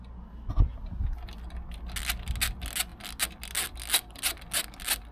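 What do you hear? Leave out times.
Hand socket ratchet clicking in quick runs as bolts are worked.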